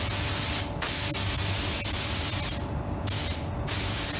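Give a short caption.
SATAjet 5000 RP spray gun with a 1.2 mm nozzle spraying clear coat with a loud, steady air hiss, over a steady low hum.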